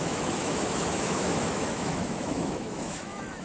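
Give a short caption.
Yamaha 15 hp petrol outboard motor running steadily.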